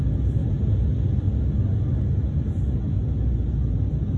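Steady low rumble of airliner cabin noise, engines and airflow heard from a window seat as the jet descends on final approach.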